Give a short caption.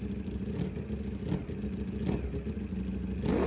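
Ducati Panigale V4's 90-degree V4 engine running through an FM Projects full titanium exhaust: it idles steadily.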